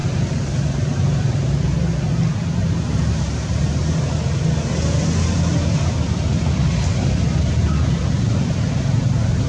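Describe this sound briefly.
Steady low drone of a running motor under a constant hiss.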